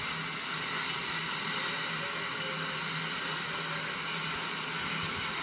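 Brazing torch flame hissing steadily as it heats a thin copper refrigerant tube joint on a refrigerator for brazing.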